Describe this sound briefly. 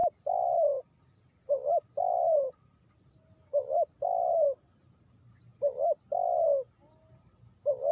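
Spotted dove (tekukur) cooing: repeated phrases of low coos, one after another with short pauses. This is a clean, edited call recording used to lure and set off doves into calling.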